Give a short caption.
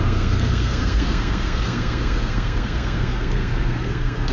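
Street traffic: a steady low rumble of cars on the road.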